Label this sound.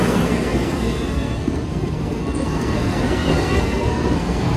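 passenger train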